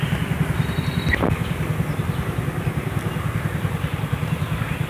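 Steady, fast, low puttering of an engine running, with one sharp click about one and a half seconds in.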